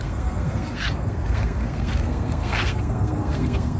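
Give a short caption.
Wind rumbling on the microphone over shallow water lapping at a rocky shoreline.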